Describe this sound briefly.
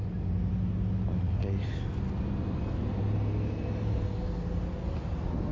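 Steady low rumble of a car's engine and tyres heard from inside the moving car.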